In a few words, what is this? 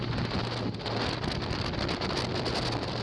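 car engine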